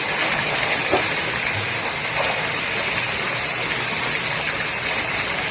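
Steady splashing hiss of swimming-pool fountain jets pouring into the water.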